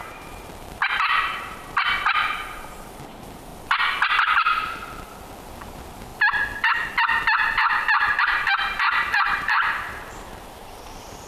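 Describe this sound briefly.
A hunter's hen turkey call giving loud series of short yelping notes, with two longer, rapid runs of calling, sent out to draw in gobblers.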